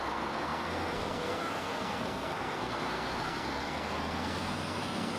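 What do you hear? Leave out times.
Heavy diesel trucks and road traffic driving past: steady engine and tyre noise, with engine notes that rise and fall as the vehicles change speed.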